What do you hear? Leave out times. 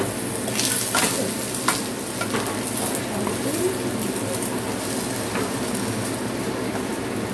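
Beaten eggs sizzling in hot oil in a nonstick wok, with a wooden spatula scraping and knocking against the pan as the omelette is turned and broken up.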